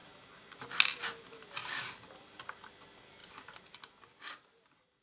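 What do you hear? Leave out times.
Hands handling a clock radio's plastic case and the wiring inside during reassembly.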